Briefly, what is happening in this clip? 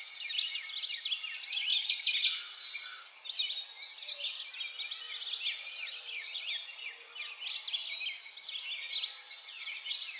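A dense chorus of many small birds chirping and twittering without a break, thin-sounding with no low end.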